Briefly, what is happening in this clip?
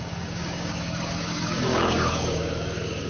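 Motor vehicles passing on a nearby road.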